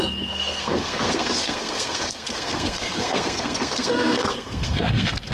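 Wind buffeting the microphone on a small open boat at sea, with scattered clicks and knocks over it. A low rumble builds over the last second or so.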